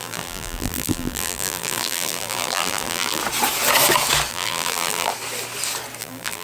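Cardboard box flaps and wrapped gifts being handled and pulled out of a delivery box: intermittent paper and cardboard rustling and crinkling, with a few sharper crinkles near the middle.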